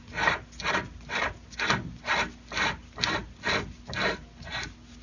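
Spindle-remover socket being spun by hand onto the threaded front spindle of a Dana 44 TTB axle: a short metal rasp with each turn, a little over twice a second, the last few strokes weaker.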